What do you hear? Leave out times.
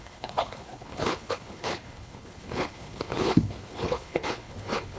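Close-up chewing of crunchy crackers: runs of crisp, irregular crunches with short pauses.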